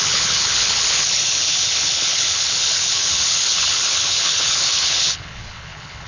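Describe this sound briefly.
Pieces of steak searing in hot oil in a cast iron skillet.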